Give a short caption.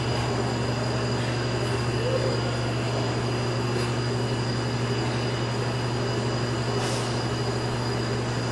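A steady, unchanging low hum, with a few brief faint squeaks and a small bump or two over it.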